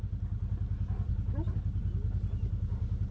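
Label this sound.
dog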